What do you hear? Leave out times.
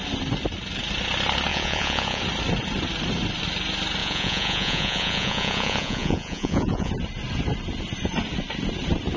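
Tractor engine running steadily under load as its front-end loader works a field and tips a bucket of manure.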